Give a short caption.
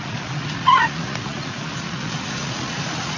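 A steady low hum.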